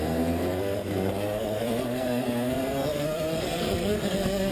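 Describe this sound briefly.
Racing kart engine heard from on board, revving up through the gears of a straight.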